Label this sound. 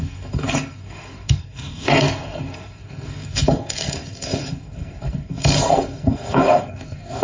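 knife chopping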